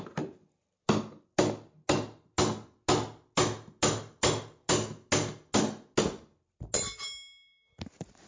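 Hammer striking a cold chisel to drive a skirting-board nail through the board and free it: two light taps, then about a dozen sharp, even blows at roughly two and a half a second. A single ringing metallic clank follows about six and a half seconds in.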